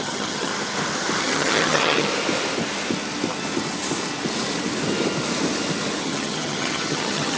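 Concrete pump running, with wet concrete pouring from its hose into foam ICF wall forms: a steady rushing noise with a low hum and small irregular thuds.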